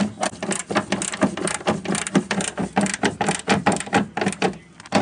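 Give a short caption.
Ratchet wrench with a socket on an extension clicking rapidly as it runs a nylock nut down onto a stud, tightening the fan switch bracket. The clicks come fast and even.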